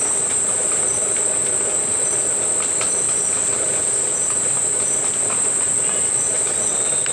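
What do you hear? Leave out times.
Steady high-pitched insect chorus, a continuous even buzz from many insects.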